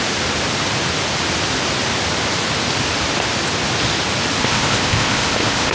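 Steady, even hiss of outdoor background noise on a phone microphone, with a few faint ticks of footsteps on pavement and a small knock at the very end.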